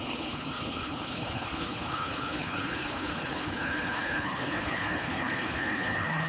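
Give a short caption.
Airliner's high-bypass turbofan engine starting up.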